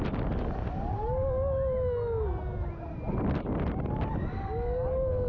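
Wind buffeting the microphone aboard a moving Zamperla Disk'O coaster. Two long wailing tones rise and fall, one near the middle and one near the end, and there are rushing bursts of ride noise near the start and about two thirds of the way in.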